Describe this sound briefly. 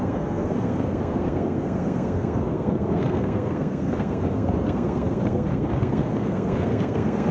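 Snowmobile engine idling with a steady hum.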